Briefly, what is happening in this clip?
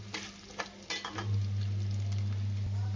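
A metal spatula scrapes and stirs chopped onion and cumin seeds frying in hot oil in a nonstick pan, with a light sizzle, while the onion browns.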